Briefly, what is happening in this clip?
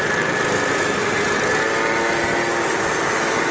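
Peugeot Jet C-Tech 50cc scooter's two-stroke engine running under way, its note rising and falling again and again as the throttle is opened and eased in slow traffic, with road and wind noise on the microphone.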